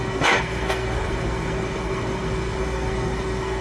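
A few light clicks from hands working at a 3D printer's toolhead and filament-cutter lever, the loudest about half a second in. Under them runs a steady fan hum with a faint held whine.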